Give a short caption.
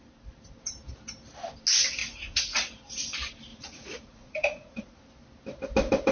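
Scattered clicks, clacks and rustles of painting supplies being handled.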